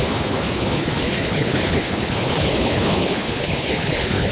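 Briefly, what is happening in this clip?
Baltic Sea surf.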